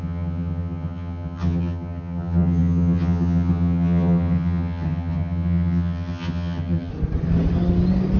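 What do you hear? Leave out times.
Turbocharged 2JZ 3.0-litre inline-six of a manual Lexus IS300 accelerating hard through the gears, heard from inside the cabin: the engine note climbs, drops at each gear change and climbs again.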